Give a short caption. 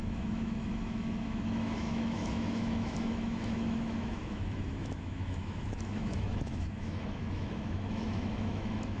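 Car driving along a road, heard from inside the cabin: steady engine and tyre noise with a drone that slowly rises in pitch.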